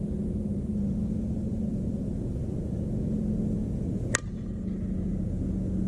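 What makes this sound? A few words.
softball bat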